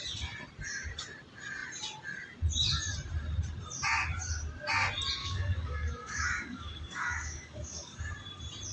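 Outdoor birds calling again and again, faint, with two louder, harsher calls about halfway through, over a low wind rumble.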